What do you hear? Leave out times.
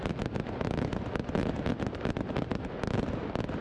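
Aerial fireworks shells bursting in a rapid, unbroken barrage of bangs, many overlapping at once.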